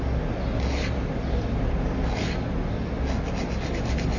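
Hand nail file rasping across a gel nail extension: two separate strokes, then a quick run of short strokes from about three seconds in.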